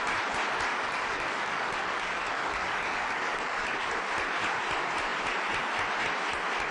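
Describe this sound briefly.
Audience applauding.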